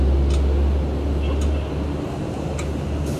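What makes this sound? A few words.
outdoor ambience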